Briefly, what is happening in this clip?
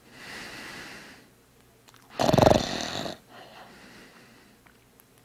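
Snoring.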